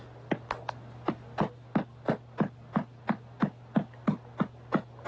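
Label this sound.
hand patting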